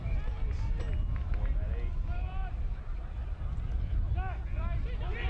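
Distant shouts and calls from Australian rules football players and spectators, coming more often near the end, over a steady low rumble of wind on the microphone.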